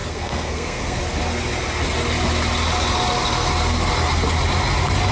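Northern class 195 diesel multiple unit departing past the platform, its underfloor diesel engines running under power as the carriages go by. The sound grows a little louder toward the end.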